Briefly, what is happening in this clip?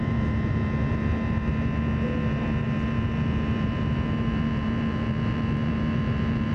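Airbus A321 jet engines at takeoff thrust, heard inside the cabin over the wing: a loud, steady roar with a steady whine on top, through the takeoff roll, lift-off and the first of the climb.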